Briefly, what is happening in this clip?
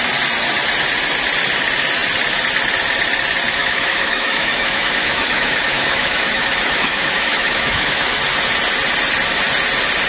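Sawmill log band saw ripping lengthwise through an acacia log: a steady, even noise of the blade in the wood over the running machine, with a high whine.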